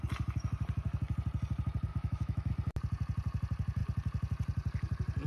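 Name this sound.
motorcycle engine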